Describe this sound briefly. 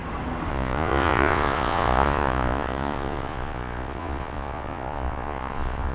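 Road traffic: a steady low rumble of cars and motorbikes.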